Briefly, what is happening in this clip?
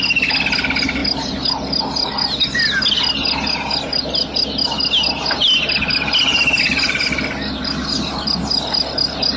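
Bush ambience.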